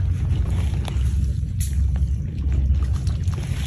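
Steady low rumble of wind on the microphone, with a few faint ticks.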